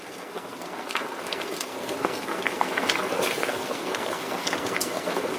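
A saucepan of water at a rolling boil, bubbling steadily, while diced raw potatoes are tipped in from a cutting board with small scattered plops and splashes. The bubbling grows slightly louder through the stretch.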